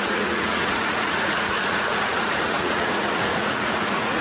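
Lionel Polar Express model train running along its track: a steady, even rolling hiss of metal wheels and motor.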